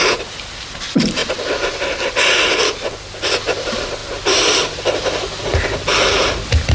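A badly wounded man's faint, laboured gasping breaths, one about every two seconds, with a single sharp click about half a second in.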